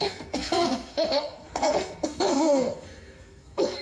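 A man laughing in a string of short bursts that fall in pitch, breaking off about three seconds in before the laughter starts again near the end.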